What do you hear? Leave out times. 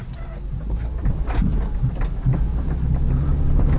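Hyundai Terracan's 3.5 V6 engine and tyres rumbling inside the cabin as the SUV drives slowly over a rough snow-covered forest track, with frequent knocks and clunks as it goes over bumps.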